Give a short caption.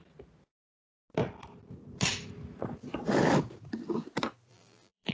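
Scattered clicks and knocks of a computer keyboard being typed on.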